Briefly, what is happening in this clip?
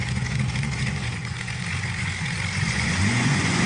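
Rat rod engine running loud through open side exhaust pipes that are spitting flames, held at steady revs.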